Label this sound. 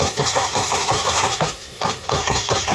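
paintbrush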